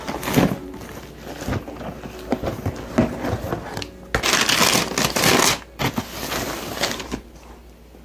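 Cardboard shoebox being handled and opened, with tissue paper rustling and crinkling in irregular bursts, the longest rustle about halfway through. A single sharp tap comes a little after three seconds.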